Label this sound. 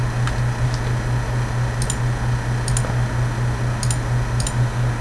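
computer mouse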